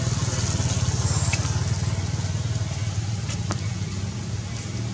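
A motor engine running steadily, a low pulsing rumble, with one sharp click about three and a half seconds in.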